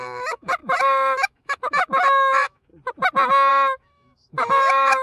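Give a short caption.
Goose calls blown by hunters to draw in Canada geese: loud, close honks and clucks in quick bursts, each honk breaking upward in pitch.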